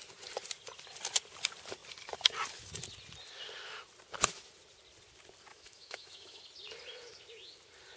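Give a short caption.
Irregular knocks, bumps and rustles from a Weimaraner's tug-of-war over a stick held by the person filming.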